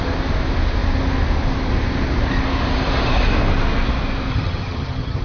仁愛黃昏市場, Luzhu Dist., Taoyuan City - Traditional evening market
Traditional evening market, traffic sound